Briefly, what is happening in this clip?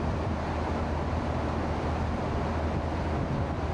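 Steady low drone of tugboat engines, with a constant rushing noise over it.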